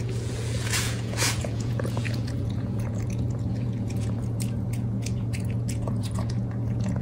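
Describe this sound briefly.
A three-month-old Maltese–Shih Tzu puppy eating from a ceramic bowl: a steady run of small, quick chewing and crunching clicks over a steady low hum.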